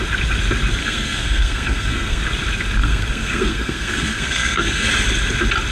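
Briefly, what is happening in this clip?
Water rushing and splashing along the hull and wake of a small fibreglass sailboat under sail, with wind buffeting the microphone as a low rumble.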